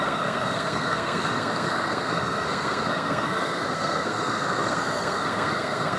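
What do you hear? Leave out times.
LPG gas burner with a 45 mm nozzle firing into a brick forge.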